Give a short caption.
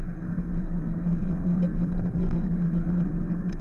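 Steady, muffled rumble of an e-bike in motion picked up by a bike-mounted camera, with wind and tyre noise on asphalt over a constant low hum.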